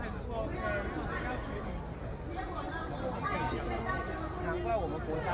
Ketagalan Boulevard, Taipei - Taiwan LGBT Pride
27 October, 17:09